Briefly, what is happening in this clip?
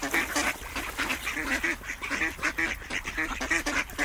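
A flock of ducks quacking continuously, with many calls overlapping.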